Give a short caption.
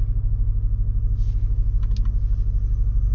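Mercedes-AMG GLA 45's 2.0-litre turbocharged four-cylinder engine and tyres while driving.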